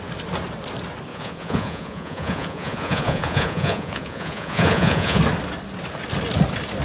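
Big solid wooden wheels of a festival float rumbling and knocking as the float is hauled over railway tracks, with a few heavy thumps, the loudest cluster about four and a half seconds in.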